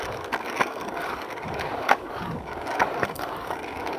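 RipStik caster board wheels rolling over concrete: a steady rolling rumble with a few sharp clicks, the wheel bearings freshly cleaned with WD-40 and greased.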